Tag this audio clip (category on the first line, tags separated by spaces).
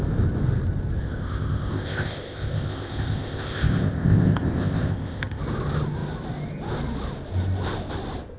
Sound effects > Natural elements and explosions
sounds whitenoise